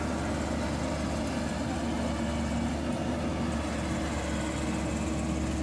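Maxxi Bimo X rice combine harvester's diesel engine running steadily at a constant speed.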